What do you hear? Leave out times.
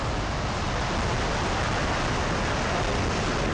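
A large waterfall in monsoon flow, heard close up at its foot: a very loud, steady rush of falling water and spray.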